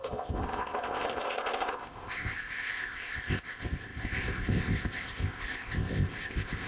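A large flock of geese honking in flight, a dense continuous chorus of many overlapping calls. A low, gusty rumble runs underneath.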